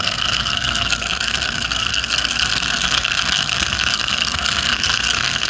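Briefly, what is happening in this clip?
A homemade reed-switch motor running steadily: a clear acrylic disc carrying neodymium magnets spins on its shaft over a coil that a reed switch pulses from two AA batteries, giving a continuous fast buzzing whir.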